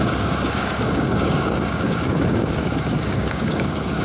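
Tractor engine running steadily with a low rumble as it pulls a boom crop sprayer across a field.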